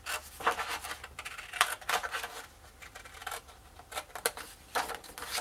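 Blue-handled scissors snipping through a sheet of white paper in a quick, unevenly spaced series of short cuts, trimming away strips along scored fold lines.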